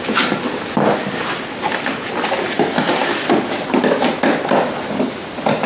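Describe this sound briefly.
Irregular short scraping strokes of a hand tool cleaning the burrs off a freshly drilled hole in a generator's plastic casing, coming in bursts.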